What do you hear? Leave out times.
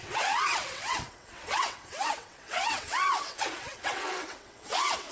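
FPV drone's motors and 5-inch three-blade propellers buzzing in quick throttle bursts, the pitch rising and falling over and over.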